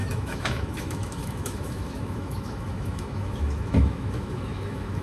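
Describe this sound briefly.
Kitchen handling sounds: a plastic bag of scallops being handled and tipped over a glass bowl.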